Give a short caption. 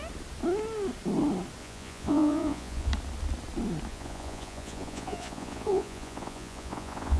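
Kittens meowing in short calls that rise and fall, scattered through the stretch.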